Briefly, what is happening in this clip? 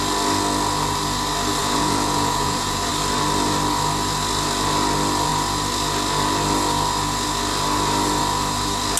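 Bench grinder running with an endmill's cutting edges being ground on its wheel.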